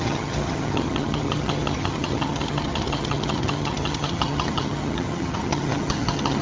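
A rapid run of light clicks, about six a second, over a faint steady hum.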